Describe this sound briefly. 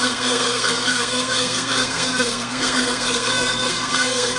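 Pampered Chef Deluxe Cooking Blender motor running steadily as it grinds dry roasted peanuts into peanut butter.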